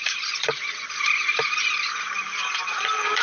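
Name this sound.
carburettor parts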